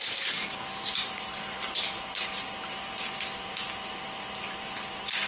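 Scattered short cracks and snips of king crab leg shells being cut with kitchen scissors and pulled apart by hand, with wet squishing sounds. The loudest crack comes near the end.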